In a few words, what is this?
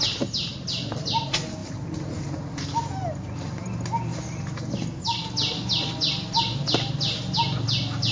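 animal call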